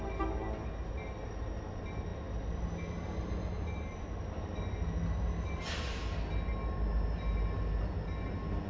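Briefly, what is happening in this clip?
A freight consist of Union Pacific EMD diesel locomotives, among them an SD40N, running past with a steady low engine rumble as the train rolls through the yard.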